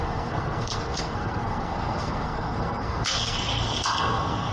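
A Hot Wheels dual launcher snapping as it fires two toy die-cast cars, then a second sharp clack under a second later as a car reaches the end of the orange plastic track and hits the cars piled there. A couple of light clicks about a second in come from the cars being set in the launcher.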